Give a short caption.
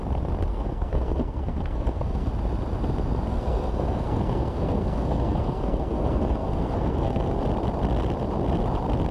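Freefall wind rushing over the microphone of a skydiver's camera: a loud, steady roar heavy in the low end.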